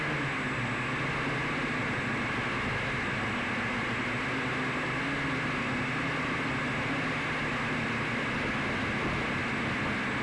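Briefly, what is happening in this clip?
Quadcopter's electric motors and propellers whirring, picked up by the camera on board the craft. The pitch rises and falls with the throttle.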